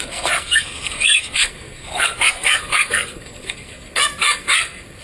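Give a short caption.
Several golden retriever puppies yipping and barking in quick clusters of short, high-pitched sounds.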